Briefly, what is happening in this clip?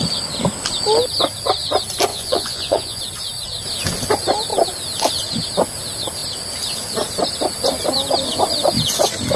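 Domestic chickens clucking quietly in short, irregular notes, with a steady high insect buzz behind them.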